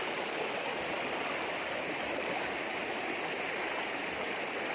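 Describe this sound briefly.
Shallow rocky stream rushing and splashing over boulders, a steady wash of water.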